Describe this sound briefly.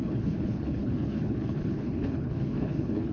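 Jet airliner's engines at takeoff power heard from inside the passenger cabin during the takeoff roll down the runway: a loud, steady low rumble.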